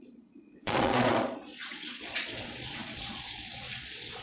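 Kitchen sink tap turned on about a second in: water gushes out with a loud start, then runs steadily into the sink.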